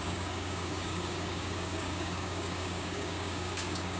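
Steady motor hum from a running machine, unchanging throughout, with two light clicks near the end.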